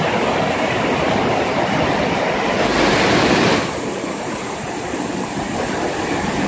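Shallow mountain river rushing over a rocky bed, a steady wash of water. The sound swells briefly a little past halfway, then drops off suddenly and carries on quieter and duller.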